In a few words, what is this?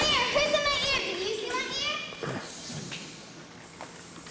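children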